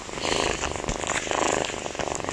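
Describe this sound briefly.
A month-old kitten purring softly, close up, in slow swelling and fading pulses, with a few small clicks.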